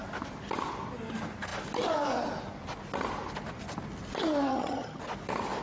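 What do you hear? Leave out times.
Tennis rally on a grass court.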